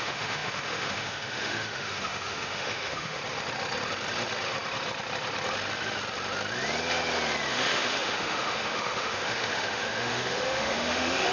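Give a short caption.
Sport motorcycle engine heard from the bike itself at low riding speed over a steady rush of wind.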